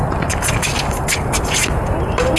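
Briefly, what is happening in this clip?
Tennis rally on a hard court: racket strings striking the ball and the ball bouncing.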